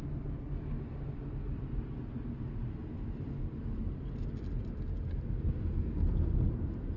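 Road and engine noise inside a moving car's cabin: a steady low rumble that grows a little louder about five and a half seconds in.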